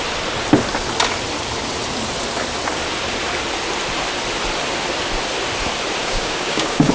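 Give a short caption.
Steady rush of running water in fish vats and a sump.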